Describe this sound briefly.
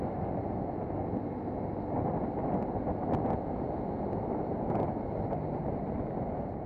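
TVS Apache motorcycle's single-cylinder engine running under way, heard from the rider's seat with wind rushing over the microphone.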